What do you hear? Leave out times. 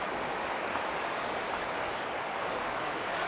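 Steady city street traffic noise: a constant wash of passing cars and tyres.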